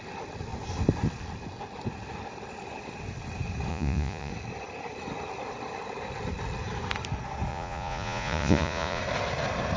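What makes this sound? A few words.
gas burner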